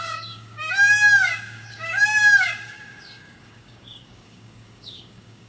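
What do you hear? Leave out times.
A large bird calling loudly.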